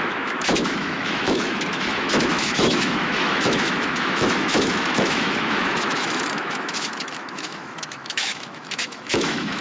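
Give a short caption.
Several 5.56 mm M249 light machine guns firing along a range firing line during zeroing: irregular single shots and short bursts from different guns, with echo between the shots.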